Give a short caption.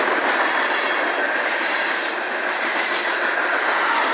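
Freight cars of a manifest train rolling steadily past at track speed: tank cars, covered hoppers and boxcars, their steel wheels making a continuous clatter on the rails.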